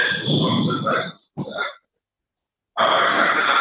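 A man's voice speaking into a microphone in short phrases, with a silent pause of about a second just after the middle.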